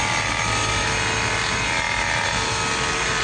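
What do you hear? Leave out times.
Premier One electric sheep-shearing clippers running steadily as they cut through a ram's fleece.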